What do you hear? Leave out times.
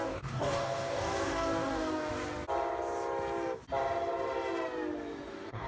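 Multi-note locomotive air horns sounding long chord blasts, some falling in pitch as the train goes by.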